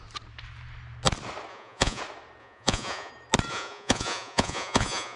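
A rapid string of about seven or eight gunshots, a little under a second apart at first and quicker toward the end, fired at steel targets. Several shots are followed by the clang of a struck steel plate ringing.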